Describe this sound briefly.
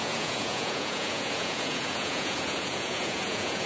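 Mountain stream rushing over boulders in small cascades.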